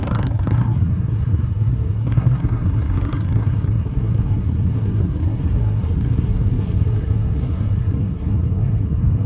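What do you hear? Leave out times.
Go-kart engines running, a steady low drone with the engine note rising and falling several times as the karts speed up and slow down.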